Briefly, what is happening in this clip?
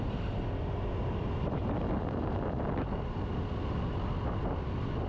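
Motorbike engine running at a steady riding speed, with wind rushing over the microphone.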